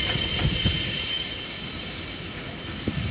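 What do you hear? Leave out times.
Container freight train wagons rolling past at close range, wheels rumbling on the rails.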